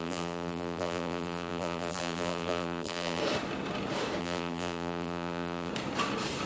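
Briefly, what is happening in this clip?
Irregular light taps and scrapes of foam-board model parts being handled and pressed into place, over a steady hiss with a low hum.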